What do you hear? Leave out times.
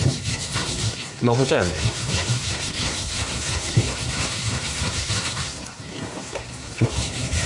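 Tap water running steadily into a stainless-steel sink while a burdock root is rubbed and scrubbed clean under the stream, with a few light knocks against the sink.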